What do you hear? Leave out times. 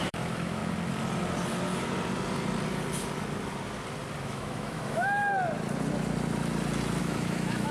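Diesel engines of large intercity coaches pulling around a tight uphill hairpin bend. The engine note is heard in several separate passes, one bus after another.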